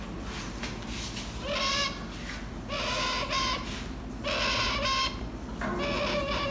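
Young keel-billed toucan calling: four rough, croaking calls of about half a second each, evenly spaced and starting about one and a half seconds in.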